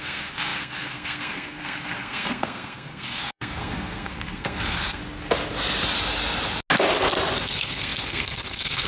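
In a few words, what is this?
water jet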